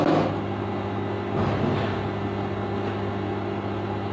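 Induction cooktop running with a steady electrical hum and fan noise under a pot of simmering curry. A wooden spatula scrapes and knocks in the steel pot for about half a second at the start, and there is a softer rustle about two seconds in.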